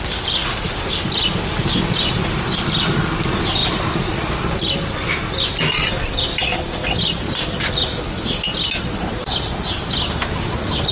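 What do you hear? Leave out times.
Dishes and utensils clinking and knocking now and then.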